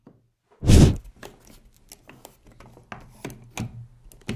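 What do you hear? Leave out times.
LEGO Technic parts being handled: many plastic clicks and knocks.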